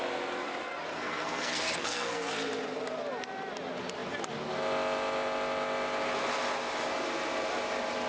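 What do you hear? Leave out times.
NASCAR Cup stock cars' V8 engines running on track, their pitch rising and falling through gear changes and passes.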